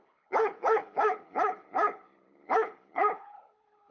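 Dog barking in quick runs: five barks about a third of a second apart, a short pause, then two more, and another right at the end.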